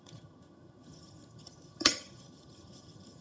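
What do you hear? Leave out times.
Salt being poured from a cardboard salt canister through a plastic-bottle funnel into a balloon.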